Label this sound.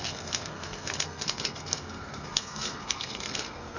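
tissue paper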